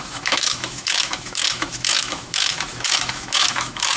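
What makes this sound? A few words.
ratchet wrench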